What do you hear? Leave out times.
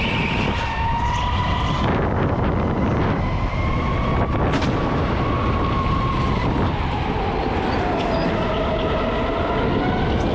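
Electric go-kart motor whining at speed, its pitch rising and falling as the kart accelerates and slows through the corners, over a steady rushing noise.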